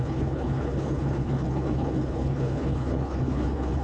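Half-horsepower electric motor spinning a rewound three-phase alternator, running with a steady hum.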